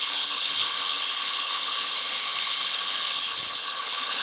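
Electric angle grinder with a cut-off disc running steadily while it cuts into a flat steel bar: a loud, high-pitched, even grinding whine.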